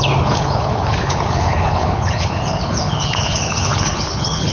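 Birds calling over a steady outdoor background hiss: a quick falling chirp or two, then a run of short high whistled notes, and a single sharp click a little past the middle.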